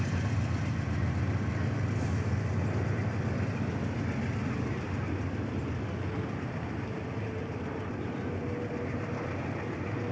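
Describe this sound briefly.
Diesel locomotives of a Santa Fe freight train working upgrade, their engines running loud and steady as the trailing GE B40-8W passes close.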